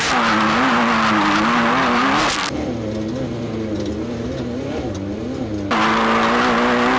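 Off-road race car's engine running hard at high revs, its pitch rising and dipping repeatedly with the throttle over rough dirt, over a steady rush of tyre and chassis noise. The sound changes abruptly about two and a half seconds in and again about five and a half seconds in, switching between the cockpit and the front wheel.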